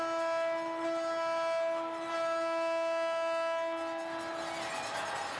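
A horn sounds one long, steady note for about five seconds and then stops, over the crowd's noise.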